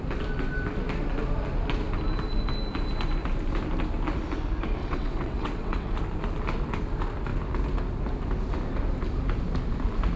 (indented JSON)
{
  "title": "Taipei, Taiwan - soundwalk -MRT station platform",
  "date": "2012-10-25 15:29:00",
  "latitude": "25.06",
  "longitude": "121.53",
  "altitude": "15",
  "timezone": "Asia/Taipei"
}